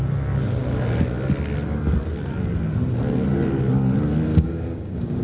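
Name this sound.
motocross bike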